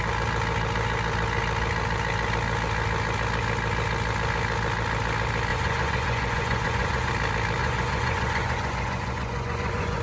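1993 Ford F-250's 7.3 IDI V8 diesel idling steadily with a dense, even clatter, warming up after a cold start and now settled down.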